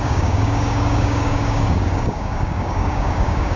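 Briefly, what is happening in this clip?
Kawasaki ER-5 motorcycle's parallel-twin engine running at low speed in slow, queuing traffic, heard from the bike together with the surrounding road traffic.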